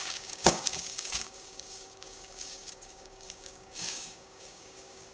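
Paper and a notebook being handled on a desk: rustling and light clicks, with one sharp knock about a second in. After that only a faint steady hum remains.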